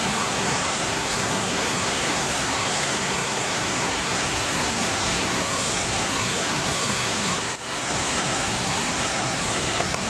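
Steady rushing, hissing noise of high-pressure fire hose streams and an aerial ladder stream spraying water onto a burning building, with a faint low hum underneath.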